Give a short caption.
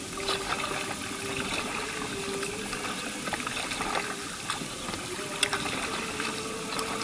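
Double-bladed kayak paddle dipping into calm sea water with soft splashes and drips, faint and steady, with small scattered ticks.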